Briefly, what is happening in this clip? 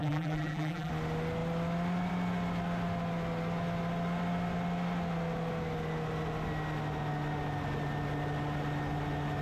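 1979 Scorpion TKX 440 Whip snowmobile's two-stroke engine running under load while breaking trail through snow.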